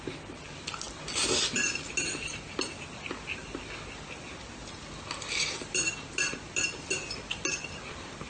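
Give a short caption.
Metal fork clinking and scraping against a plate while eating, in three bunches of sharp clicks, some with a short ring, with quieter stretches between.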